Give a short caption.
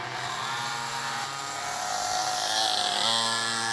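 Small two-stroke minimoto (pocket bike) engines buzzing as several bikes race round the track. Their pitch slides up and down as the riders open and close the throttle through the corners.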